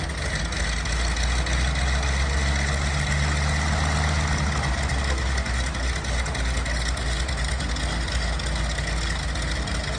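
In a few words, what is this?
radial engine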